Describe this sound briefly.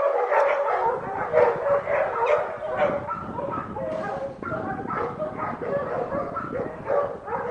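Dogs barking and yapping over and over in quick succession, faint.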